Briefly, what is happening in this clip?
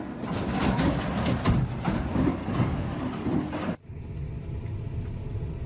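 A vehicle engine running with a low steady rumble.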